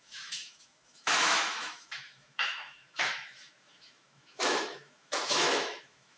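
Hand wiping a kitchen window pane in a series of short, irregular rubbing strokes, about seven of them.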